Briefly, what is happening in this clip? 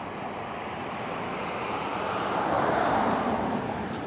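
A car passing on the street.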